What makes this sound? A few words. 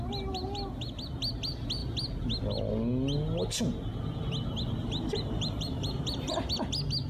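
chick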